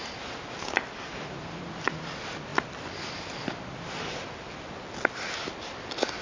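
Kitchen knife chopping green pepper on a wooden cutting board: a handful of sharp knocks as the blade hits the wood, irregularly spaced, the loudest about half a second in.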